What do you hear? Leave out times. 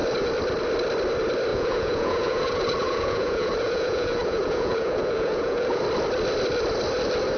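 Homemade skateboard's wheels rolling down an asphalt road, a steady rolling noise.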